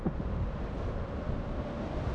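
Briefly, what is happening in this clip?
Air rushing over the microphone of a paraglider in flight.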